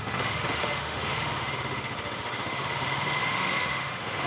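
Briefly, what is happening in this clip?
Yamaha R15 v2 motorcycle's single-cylinder engine running while the bike moves off slowly.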